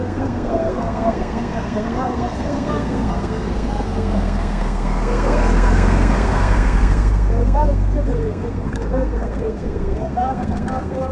Thalgau, Austria - Walking with refugees III
a group of refugees during a walk from their camp to a church community for an afternoon coffee. This is a regular activity initiated by local volunteers when the first refugees arrived to Thalgau in summer 2015. At the beginning it was mainly Syrians, most of whom meanwhile got asylum and moved to other places, mainly Vienna. The ones remaining are mostly men from Afghanistan and Iraq, who recently got joined by a group from Northern Africa. According to Austria’s current asylum policy they barely have a chance to receive asylum, nevertheless the decision procedure including several interviews often takes more than a year. If they are lucky, though, they might receive subsidiary protection. Despite their everyday being dertermined by uncertainty concerning their future, they try to keep hope alive also for their families often waiting far away to join them some day.
During the last year, the image of refugees walking at the roadside became sort of a commonplace in Austria.